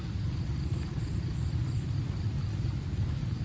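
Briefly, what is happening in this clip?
Insects chirping in a faint, pulsing rhythm over a steady low rumble.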